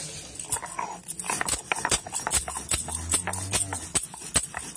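Stone roller of a sil-nora grinding stone clacking and rubbing against the flat stone slab as roasted cumin seeds are ground to powder: a quick, even run of sharp clacks, about four a second.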